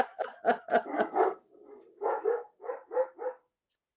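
A dog barking in quick volleys, heard over a video call: a run of barks, a short pause about one and a half seconds in, then several more.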